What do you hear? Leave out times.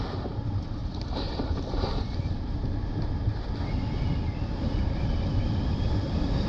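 Wind buffeting the microphone of a snowboarder's body-mounted camera during a downhill run.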